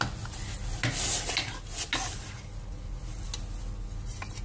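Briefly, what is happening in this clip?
A screwdriver and tweezers scrape and click against the plastic housing of a washing-machine door lock as its clips are pried open.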